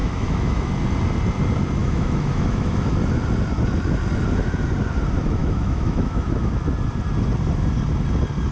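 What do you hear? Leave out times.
KTM Duke 125's single-cylinder four-stroke engine running under way at around 40 km/h, its pitch rising and falling with throttle and gear changes, buried in heavy wind buffeting on an unprotected action-camera microphone.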